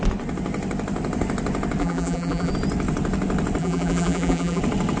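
A boat's engine chugging in a rapid, steady rhythm. It cuts off suddenly near the end.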